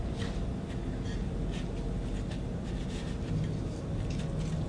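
Hands pressing and turning a piece of egg-washed chicken in saltine-cracker and flour breading on a plate: soft, scattered rustling and scratching.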